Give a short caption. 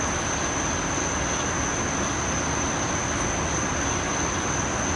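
Crickets trilling in a faint, steady, high-pitched night chorus, over a low background hiss.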